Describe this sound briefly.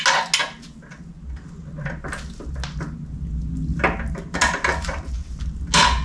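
Small metal parts clicking and clinking as a zinc-plated bolt and spacer bush are worked into the moped's exhaust bracket by hand.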